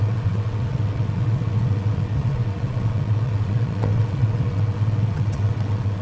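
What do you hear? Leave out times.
Steady low rumble from the gas hob as an empty wok heats on it.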